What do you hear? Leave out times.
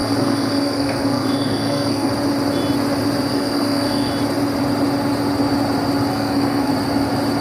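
Heavy road-paving machinery, an Apollo asphalt paver with a tipper truck unloading asphalt mix into its hopper, running steadily at high revs close by. It makes a loud, even engine drone with a steady high whine over it.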